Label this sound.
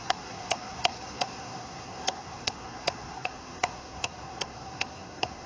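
clicking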